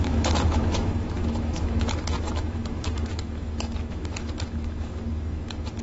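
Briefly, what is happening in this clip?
Plastic 4x4 Rubik's cube layers being turned by hand through the edge-parity algorithm.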